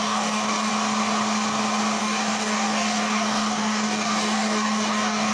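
Electric heat gun running steadily: an even rush of blown air with a constant low motor hum.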